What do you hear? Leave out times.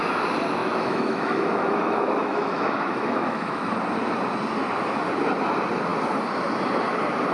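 Jet airliner landing, its engines a loud, steady rush of noise with a faint high whine above it.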